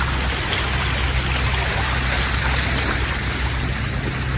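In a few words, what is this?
sea waves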